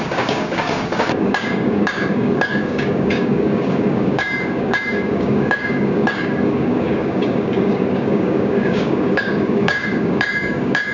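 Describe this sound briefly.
Power hammer pounding a hot sword blade in a rapid string of blows.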